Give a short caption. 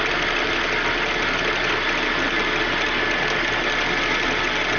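Metal lathe running steadily while it takes a facing cut across the face of a part with a carbide insert tool. A thin, steady high whine sits over the machine noise.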